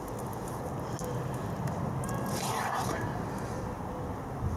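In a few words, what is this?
water splash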